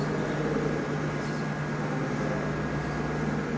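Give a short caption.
Room tone: a steady low electrical hum with an even hiss behind it, unchanging throughout.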